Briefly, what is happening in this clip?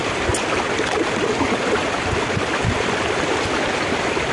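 Steady rush of flowing river water.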